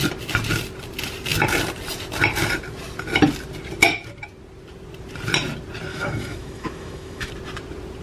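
Knife sawing through a crisp toasted grilled cheese sandwich: repeated crunches of the toast and clicks of the blade against the plate. The loudest click comes a little past three and a half seconds in, and a few scattered crunches and taps follow.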